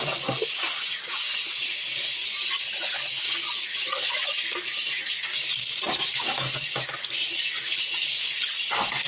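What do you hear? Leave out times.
Tap water running into a sink while pots and dishes are washed by hand, with scattered knocks and clatter of cookware against the basin.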